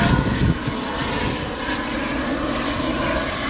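Steady rumble and hiss of freeway traffic, with a brief knock near the end.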